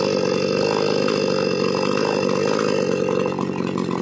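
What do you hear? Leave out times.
Maximus 57cc two-stroke chainsaw engine running without cutting while its carburettor is adjusted with a screwdriver, the engine speed shifting.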